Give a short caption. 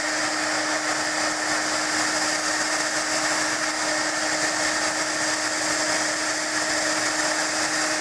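Embossing heat gun running steadily, a continuous blowing whir with a constant hum, as it melts clear embossing powder on a card.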